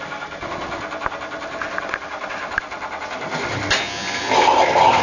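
Predom Polar Westa-85 front-loading washing machine running its bio wash programme: a steady mechanical hum with faint scattered clicks that grows louder about three and a half seconds in, as the drum sets the laundry tumbling.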